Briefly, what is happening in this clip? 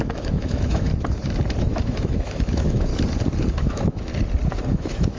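Mountain bike descending a rocky trail over large loose stones: the tyres and the bike clatter with constant irregular knocks and rattles, over heavy wind buffeting the microphone.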